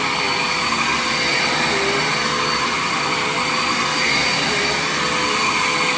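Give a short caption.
Corded upright vacuum cleaner running on carpet: a steady motor whine over a rush of air, its tone wavering slightly with each push and pull.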